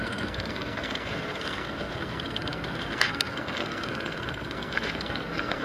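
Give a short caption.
Boat's engine running steadily at idle, with a few sharp knocks and clicks now and then.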